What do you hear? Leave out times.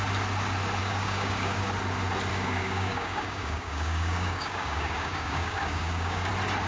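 Komatsu crawler bulldozer's diesel engine running under load as it pushes rock and dirt: a loud, steady low drone that dips and shifts slightly now and then, under a wide rough noise.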